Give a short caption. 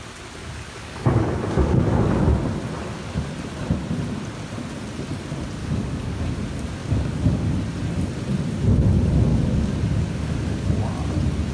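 Thunder during a thunderstorm, over steady rain.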